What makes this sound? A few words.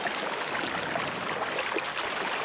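rushing noise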